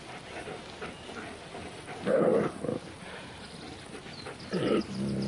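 Wolves snarling and growling at each other: a loud snarl a little under two and a half seconds in with a short one after it, then another snarl about four and a half seconds in that runs into a low, steady growl.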